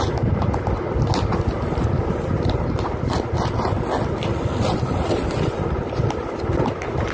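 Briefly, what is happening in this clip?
A cardboard shipping box and a phone's retail box being handled and opened by hand. Scraping and rustling of cardboard is broken by scattered sharp taps and clicks.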